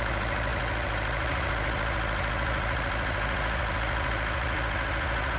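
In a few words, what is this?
diesel generator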